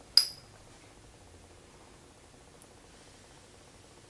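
A single sharp glassy clink about half a second in, ringing briefly, from a small glass perfume rollerball vial being handled; a faint tick follows later.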